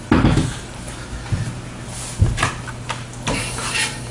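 Kitchenware handling: a few light knocks of a bowl and utensil, then a ladle scraping the inside of a steel pot about three and a half seconds in while scooping cheese sauce.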